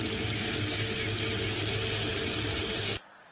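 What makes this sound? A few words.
machinery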